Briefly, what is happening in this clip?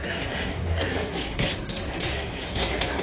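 Wire shopping cart rattling and clicking as it is pushed along.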